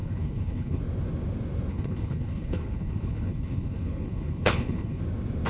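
Steady low hum with a few sharp clicks, the loudest a little before four and a half seconds in: buttons being pressed on a soda vending machine.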